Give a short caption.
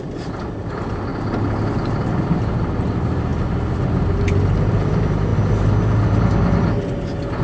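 Vehicle driving on a snow-packed dirt road, heard from inside the cab: a steady low engine drone with tyre and road noise, with a few brief knocks over bumps.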